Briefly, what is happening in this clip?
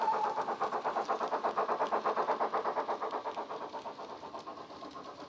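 Recorded steam sound of a BR Standard Class 9F played by a Loksound 5 DCC decoder through a megabass speaker in a Bachmann model locomotive.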